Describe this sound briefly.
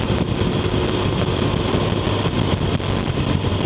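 BMW R1200RT's boxer-twin engine running on the move, mixed with wind and road noise.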